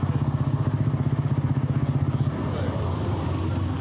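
A vintage cycle-car engine running with a fast, even beat; about two and a half seconds in the beat fades and a steadier, slightly quieter engine drone carries on.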